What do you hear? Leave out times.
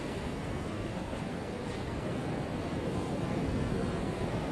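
Ocean surf breaking on a sandy beach: a steady rush of waves that swells and eases slowly.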